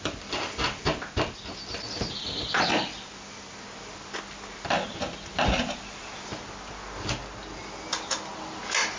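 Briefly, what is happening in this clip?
Metal awl scraping and picking at holes in a textured plaster ceiling: irregular runs of scratching and sharp clicks with short pauses between them.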